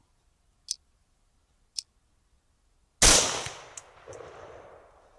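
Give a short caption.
Two short, sharp clicks.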